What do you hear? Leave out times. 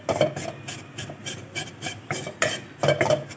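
Wooden spatula scraping and stirring a crumbly butter-and-flour roux around a metal kadai in quick repeated strokes, the roux being cooked to take away the raw flour smell.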